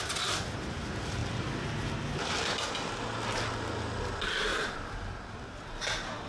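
Thin plastic carrier bags rustling and crinkling in several short bursts as they are handled.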